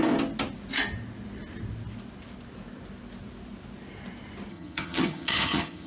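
Side panel of a desktop computer case being slid off and lifted away: two short metallic knocks about a second apart at the start, then a louder clatter of the panel being handled and set down near the end.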